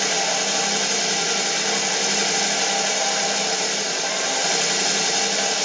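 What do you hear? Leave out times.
A loud, steady whirring hiss like a small electric motor running, such as a power tool or hair dryer, with a faint low hum under it.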